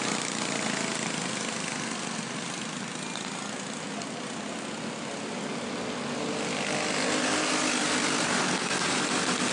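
A pack of racing go-kart engines running flat out around a dirt oval, a steady buzzing drone that swells loudest as the karts pass close by about seven to eight seconds in, then drops suddenly.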